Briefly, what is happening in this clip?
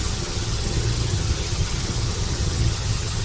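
Steady, even hiss of steam from a small vertical-boilered steam locomotive, with a low rumble beneath it.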